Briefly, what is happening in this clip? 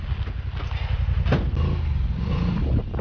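Side-by-side UTV engine running at low revs as the machine crawls slowly over steep rock.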